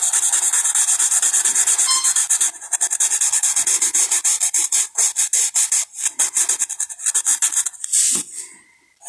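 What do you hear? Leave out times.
Graphite pencil shading on paper: rapid back-and-forth strokes making a dry scratching hiss.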